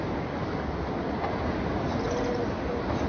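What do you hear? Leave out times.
E464 electric locomotive hauling double-deck Vivalto coaches approaches.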